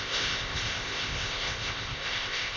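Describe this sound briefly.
Typhoon-force wind with driving rain: a loud, steady rushing roar.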